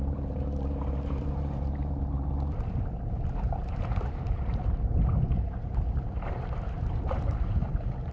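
A boat engine droning steadily at a low pitch, which stops abruptly about two and a half seconds in, leaving a fainter steady hum.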